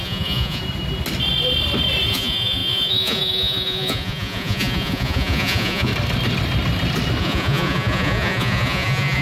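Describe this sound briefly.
A heavy butcher's cleaver chopping goat meat and bone on a wooden log chopping block.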